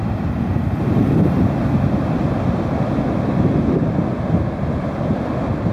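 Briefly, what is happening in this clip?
Steady rushing of surf breaking and washing onto the beach, mixed with wind buffeting the microphone.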